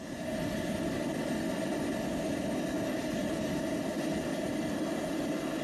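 Coleman Dual Fuel liquid-fuel camp stove burner running with a steady rushing hiss. It comes up over about half a second as the valve is worked. The burner is just lit and still warming up from a yellow flare toward a clean blue flame.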